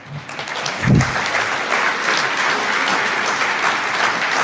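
Audience applauding, building up over the first second and then holding steady. A single short low sound about a second in stands out as the loudest moment.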